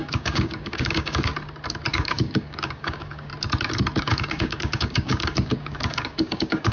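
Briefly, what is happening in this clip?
Mechanical keyboard being typed on fast and without a break, a dense run of key clicks and clacks with a few brief pauses, played as a switch sound test.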